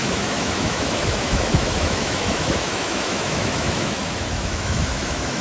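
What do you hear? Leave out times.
Waterfall pouring, heard close up at its foot: a dense, steady rush of falling water.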